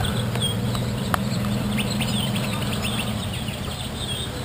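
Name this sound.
birds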